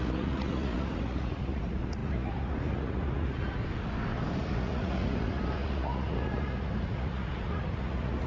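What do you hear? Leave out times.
Steady rushing wind on the microphone of a cyclist's camera while riding, over the noise of road traffic.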